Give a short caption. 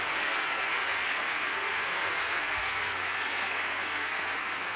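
Audience applause, dense and steady, that slowly fades out.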